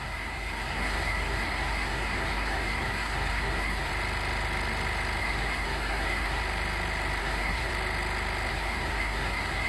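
Mitsubishi PLK2516 industrial pattern sewing machine running steadily to drive its bobbin winder, winding nylon thread onto the bobbin. It comes up to speed about half a second in and then holds an even mechanical hum with a high steady whine.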